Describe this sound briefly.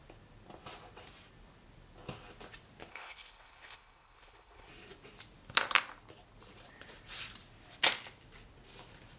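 A bookbinding awl piercing the fold of a heavy black paper signature in a punching cradle: scattered soft pokes and paper rustling.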